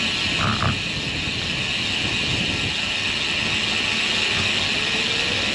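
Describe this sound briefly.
Road bicycle coasting, its rear freewheel hub ticking so fast it runs together into a steady buzz, over tyre and road noise with a few light knocks.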